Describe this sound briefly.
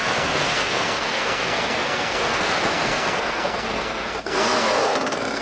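Film soundtrack of a shootout: a chainsaw engine running and submachine-gun fire in a dense, loud mix.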